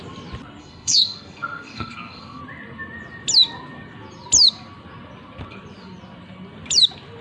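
Female white-eye (pleci) calling: five short, high chirps, each sweeping quickly down in pitch, spaced irregularly a second or more apart.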